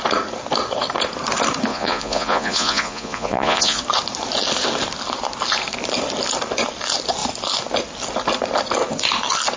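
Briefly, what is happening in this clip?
Close-miked biting and chewing of Krispy Kreme doughnuts: a dense, irregular run of small crunches, crackles and mouth clicks as the glazed dough is bitten and chewed.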